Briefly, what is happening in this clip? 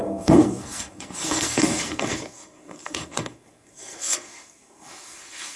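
Household objects being handled.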